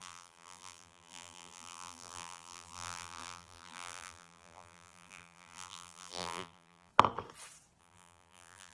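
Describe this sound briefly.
Crinkling and rustling of plastic gloves and a paper napkin as a hot hard-boiled egg is squeezed and turned to crack its shell.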